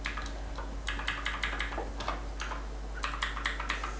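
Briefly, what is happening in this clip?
Computer keyboard keys being tapped irregularly.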